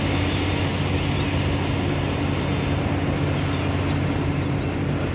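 Outdoor lakeside ambience: a steady low hum, with a few faint high bird chirps in the middle.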